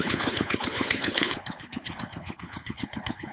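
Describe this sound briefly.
An engine running steadily with a fast, even beat.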